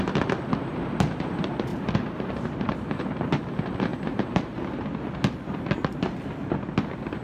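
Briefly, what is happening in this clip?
An aerial fireworks display bursting: a dense, continuous crackle of pops and bangs, with louder single reports scattered through it.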